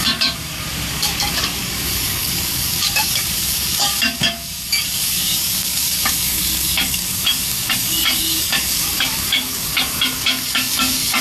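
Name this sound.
spatula on griddle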